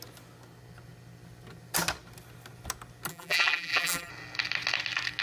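Record changer of a 1950 Ristaucrat Model 2020 45 rpm player cycling between records: mechanical clicks and clatter, with one loud click about two seconds in and denser clicking in the second half. A steady low hum from the set runs underneath.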